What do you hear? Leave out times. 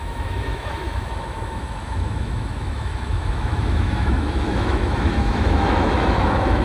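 Boeing 747-8 freighter's four GEnx turbofans at takeoff power.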